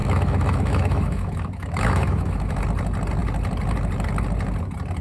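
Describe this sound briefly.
Ford 302 small-block V8 running at a steady idle through its exhaust while it warms up from a cold start.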